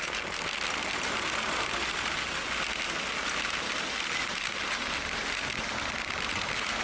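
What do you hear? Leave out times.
Steady rushing noise from riding a bicycle through city streets: air and tyre noise, with low rumbling and car traffic mixed in.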